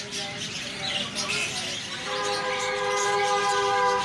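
A vehicle horn sounds one steady, unbroken note for about two seconds, starting about halfway in, over small caged birds chirping.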